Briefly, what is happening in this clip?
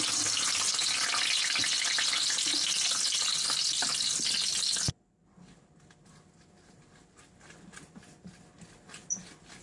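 Egg frying in hot oil in a cast-iron skillet.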